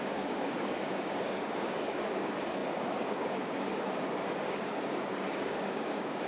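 Steady road and wind noise heard inside the cabin of a Toyota Land Cruiser driving along a sealed highway, an even rush with no distinct engine note.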